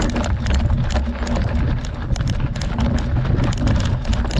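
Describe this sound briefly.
Mountain bike riding on a loose gravel road, its tyres crunching over stones and the bike rattling with frequent clicks.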